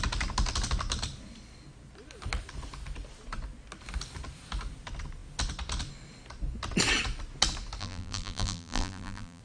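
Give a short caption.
Typing on a computer keyboard: bursts of rapid keystrokes broken by short pauses.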